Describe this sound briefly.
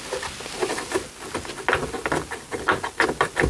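Irregular clicks and knocks of hands handling a whole-house humidifier's plastic cover as it is seated and its thumb screw and wire connector are refitted.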